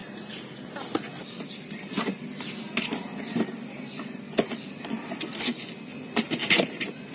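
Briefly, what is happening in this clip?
Kittens scrambling and tussling in a cardboard box: irregular scratches, taps and thumps of claws and paws on the cardboard.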